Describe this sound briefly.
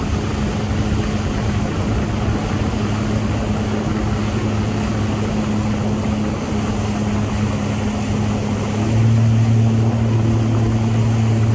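Jet ski engine running steadily under way, with a constant rush of wind and water.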